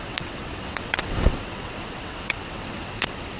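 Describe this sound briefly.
About a dozen sharp clicks and ticks at irregular intervals over a faint steady hiss.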